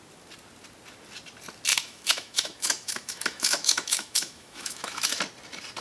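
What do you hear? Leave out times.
220-grit sandpaper rubbed by hand back and forth on a wooden wheel spoke.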